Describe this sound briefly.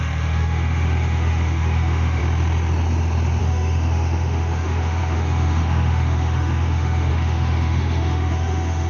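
Swaraj 744 FE tractor's three-cylinder diesel engine running steadily under load as it drives a rotavator through a flooded paddy field.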